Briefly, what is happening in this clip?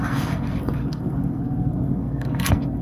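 Grated soap scraps crunching and crackling as hands scoop them from a plastic tray and squeeze them into a firm ball.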